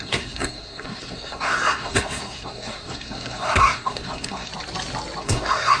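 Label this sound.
hoe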